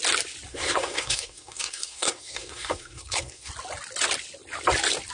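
Seawater sloshing and slapping against the hull of a small drifting outrigger boat, in irregular splashes every half second to a second.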